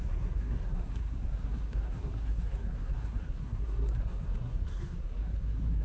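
Jaguar 420's 4.2-litre straight-six engine running at low revs as the car crawls in first gear, heard from inside the cabin: a steady low rumble, with the engine note firming up near the end.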